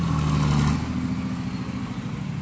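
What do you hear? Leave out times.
Nissan Patrol 4x4's engine revving up and down as it churns through deep mud.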